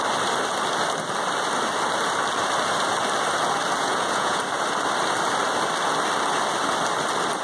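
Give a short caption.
Steady rain falling on rainforest foliage: a constant, even hiss with no let-up.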